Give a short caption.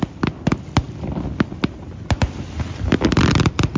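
Aerial fireworks display: a rapid, continuous barrage of shell bursts and bangs.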